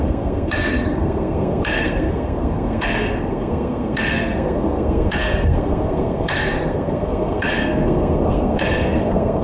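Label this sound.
metronome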